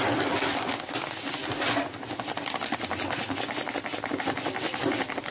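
Grated coconut being poured and shaken from a plastic bag into a dry stainless-steel saucepan: the bag crinkles and the flakes patter on the metal, over a steady low hum. There is a louder rustle just after the start and a thump just before the end.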